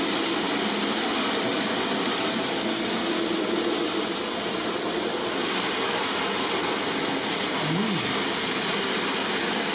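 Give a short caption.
Steady hiss.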